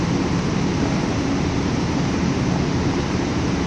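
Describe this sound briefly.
Steady droning noise with a low hum running under it, unchanging throughout.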